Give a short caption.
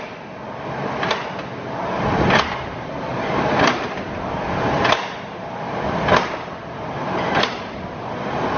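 Concept2 rowing machine's air flywheel whirring under hard, fast rowing.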